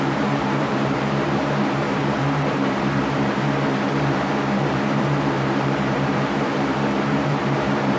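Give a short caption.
Electric fan running steadily: an even rush of air with a steady low hum beneath it.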